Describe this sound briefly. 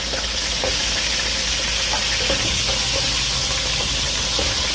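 Hot oil sizzling steadily in an aluminium pot as whole pigeons fry, with a few light clicks of a metal spatula against the pot.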